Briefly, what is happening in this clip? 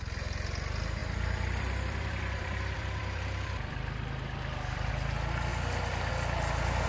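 Kubota L3010 compact tractor's diesel engine running as it carries a stump in its front-loader bucket.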